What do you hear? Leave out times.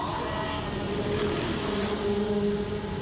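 Go-kart engine running steadily.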